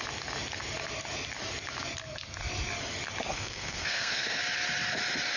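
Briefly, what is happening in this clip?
A handheld heat gun blowing steadily, a loud even rush of air with a faint thin whine, aimed at the white plastic base of a fan.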